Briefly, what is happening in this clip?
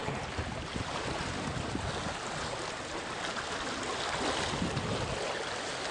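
Small sea waves washing and splashing among the rocks, a steady rushing of water.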